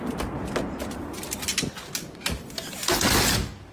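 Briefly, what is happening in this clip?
Thunder rumbling and fading away just after a very close lightning strike, with scattered knocks and clicks of handling.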